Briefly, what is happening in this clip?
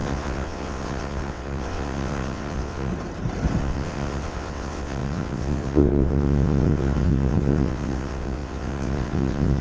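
Steady rain with two rolls of thunder.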